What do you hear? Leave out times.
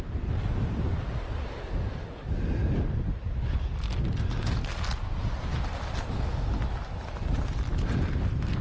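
Gusty wind buffeting the camera's microphone.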